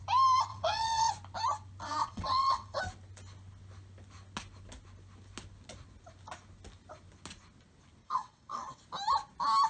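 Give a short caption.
Puppy whining and yipping in short, repeated high cries.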